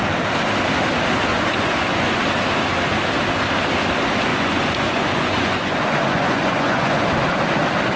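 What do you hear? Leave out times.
Muddy, silt-laden water pouring off a rock ledge and rushing over boulders: a steady rush.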